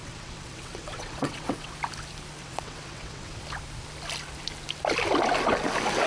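Canoe paddling on calm water: faint drips and light knocks, then a louder swish of water from about four and a half seconds in.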